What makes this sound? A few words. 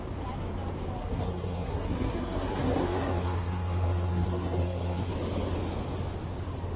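ocean waves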